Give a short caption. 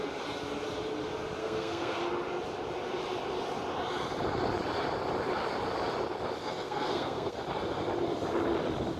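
Airbus A320neo's Pratt & Whitney PW1100G geared turbofan engines running at taxi power with a steady whine.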